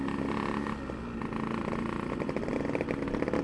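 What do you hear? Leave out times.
Two-stroke Yamaha RX-King motorcycle engine heard from the rider's seat while riding.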